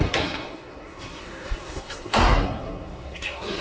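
A front door being pushed open and swinging shut, with one heavy thud about two and a half seconds in.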